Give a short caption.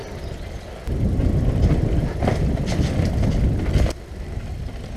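Wind buffeting the microphone of a camera on a moving mountain bike, over tyre rumble on dirt trail and stone paths, rising and falling in surges, with occasional sharp rattles and clicks from the bike.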